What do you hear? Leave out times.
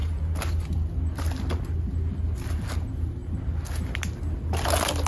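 Footsteps crunching through dry leaf litter and fallen palm fronds, in irregular crackly steps.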